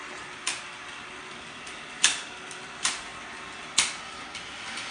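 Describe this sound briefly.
HO-scale model freight train running around the track with a steady whir, broken by four sharp, uneven clicks.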